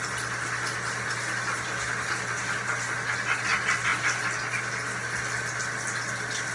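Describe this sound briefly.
Steady rush of water running into a bathtub over a constant low hum.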